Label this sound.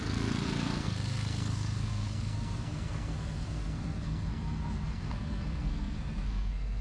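truck engine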